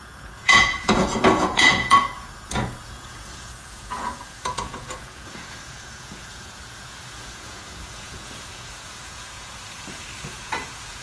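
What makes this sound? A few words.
stirring pan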